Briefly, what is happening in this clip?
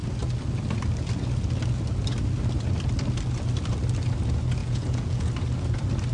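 Steady ambient noise bed with a constant low hum and scattered crackles and ticks throughout, of the kind used for rain or crackling-fire sleep sounds.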